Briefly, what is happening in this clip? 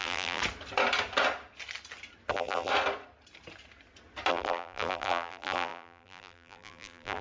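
Dishes and kitchen items being handled and set down: a run of clinks and knocks.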